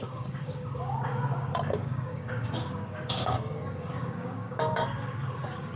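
Kitchenware clinking and knocking as a clay lid goes over a bowl and a large brass plate is handled and set down on a wooden chopping block. There are five sharp hits in three clusters: two about one and a half seconds in, one about three seconds in, and two about four and a half seconds in.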